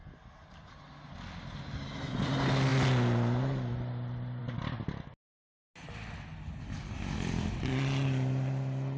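Mitsubishi Lancer Evo IX rally car with its turbocharged four-cylinder engine driven flat out on gravel, growing loud as it passes close by about two and a half seconds in and then falling away. After a sudden cut to silence about halfway, the car passes again at high revs a couple of seconds later and fades into the distance.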